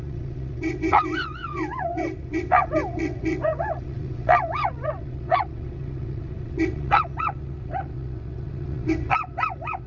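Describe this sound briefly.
A dog howling and yelping along with short, repeated honks of a UAZ Bukhanka's horn, over a steady low hum.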